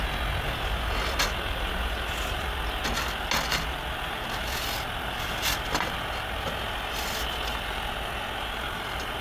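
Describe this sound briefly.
A steady low rumble and hiss of machinery-like background noise, with a few sharp clicks and taps as the brass lantern box is handled.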